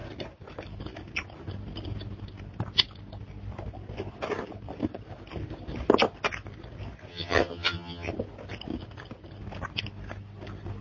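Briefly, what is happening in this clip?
Close-miked chewing and biting of a mouthful of rice, fish and raw green vegetables eaten by hand, with crunches and many sharp, wet mouth clicks, over a steady low hum.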